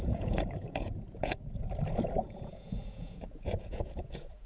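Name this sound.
scraper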